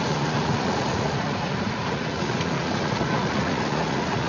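Steady road and engine noise of a truck driving at speed, heard from inside the cab, with one brief click right at the start.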